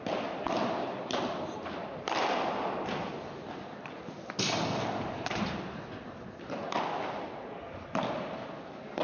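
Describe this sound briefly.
Padel rally.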